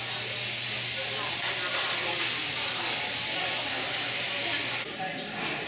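Water-wall fountain: a steady hiss of water running down a ribbed stone face, dropping away suddenly about five seconds in.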